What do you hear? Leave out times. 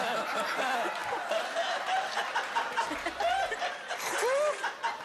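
Several people laughing at once, their laughs overlapping and continuing through the whole stretch.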